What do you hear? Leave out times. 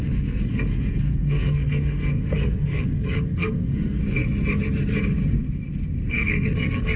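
Steel wool scrubbing the pressed-steel body of a Honda EX5, wet with paint remover, in quick scratchy strokes.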